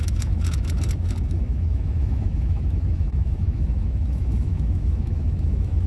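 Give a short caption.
Car driving on a dirt road, heard from inside the cabin: a steady low rumble of tyres and engine.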